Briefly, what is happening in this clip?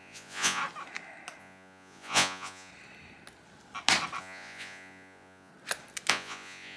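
Pressure flaking the edge of a stone disc biface with a pointed hand-held flaker.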